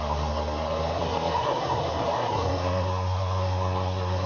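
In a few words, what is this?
aircraft engine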